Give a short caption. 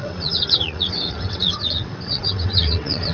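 Chicks peeping in a rapid, continuous string of short high chirps.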